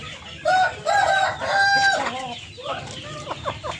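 Rooster crowing once, a loud call of about a second and a half that falls away at the end, followed by short clucking calls from chickens.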